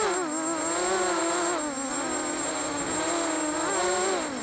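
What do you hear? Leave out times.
Brushless motors and propellers of a ZMR 250 racing quadcopter, heard from its onboard camera, whining in flight. The pitch rises and falls quickly and constantly as the throttle changes.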